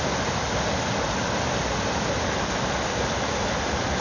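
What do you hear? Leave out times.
River water rushing over small rocky cascades, a steady, unbroken rush.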